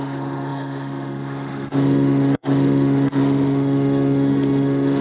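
Honda Forza scooter's single-cylinder engine running at steady speed, with wind and road noise, getting louder about two seconds in. The sound cuts out for an instant about halfway.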